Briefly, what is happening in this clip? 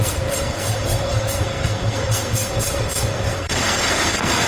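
Large band sawmill machinery running in the shed: a steady hum with scattered knocks and clanks.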